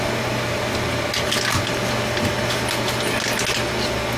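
Small plastic packaging, an anti-static bag, being handled and unwrapped: a few short clusters of sharp crinkles and clicks over a steady low hum.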